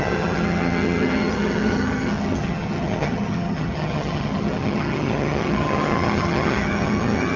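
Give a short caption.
Turbocharged Ford Fiesta EcoBoost race car engine at full throttle, heard from inside the stripped cabin: the pitch climbs through each gear and drops back at several upshifts.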